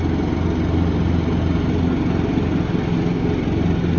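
Craftsman riding lawn mower's engine running steadily at one speed as the mower drives across the lawn cutting grass.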